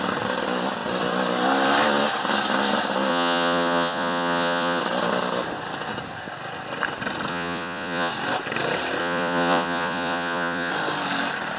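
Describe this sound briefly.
Enduro dirt bike engine running under load on a rocky trail, revving up and dropping back again and again as the throttle is worked.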